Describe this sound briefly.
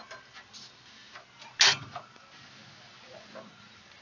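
Sharp clicks of a gas stove's auto-ignition lighting a burner.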